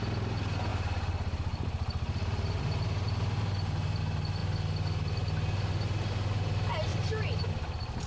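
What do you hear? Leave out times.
Honda Pioneer 700 side-by-side's single-cylinder engine running while driving, its pitch rising and falling with speed.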